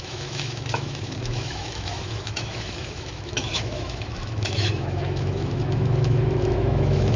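A spatula stirring and scraping cold cooked rice around a hot ceramic-lined frying pan, with a light sizzle and a few sharp scrapes against the pan. A low hum grows louder over the last couple of seconds.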